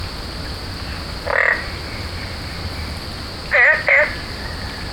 Green House Hostel, Puli Township - Frog chirping
Ecological pool, Frog chirping, Early morning, Crowing sounds
Nantou County, Taiwan, 3 September 2015